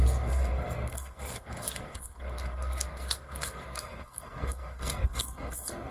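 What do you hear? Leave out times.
A utensil scraping sauce across a flatbread and clicking against a steel plate: faint scraping with scattered sharp clicks, a few louder ones, over a low steady hum.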